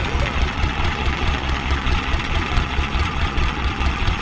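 HMT Yuva 25 hp diesel tractor engine idling steadily with an even, low pulsing beat.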